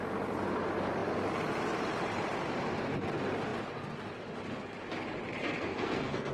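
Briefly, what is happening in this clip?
Queued cars driving away over a railway level crossing after the barriers lift.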